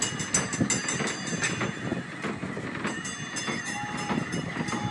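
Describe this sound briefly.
Kiddie fire-truck carousel ride running: a steady rumble of the little cars rolling around their circular track, with scattered clicks and rattles.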